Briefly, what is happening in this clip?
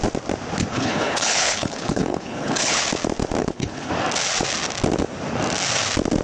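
Fireworks display.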